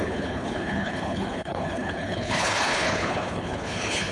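Automatic kway teow rice-noodle sheet machine running with a steady low rumble. About two and a half seconds in, a loud hiss starts abruptly and fades, and another starts near the end.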